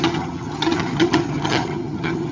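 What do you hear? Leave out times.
JCB backhoe loader's diesel engine running steadily under load while its backhoe bucket scrapes and knocks against hard rock, with irregular clatters of loosened stone.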